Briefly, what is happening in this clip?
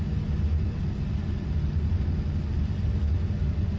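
Cabin noise of a Boeing 787-10 taxiing: a steady low rumble and hum from the engines at idle, heard through the fuselage, with a faint steady whine above it.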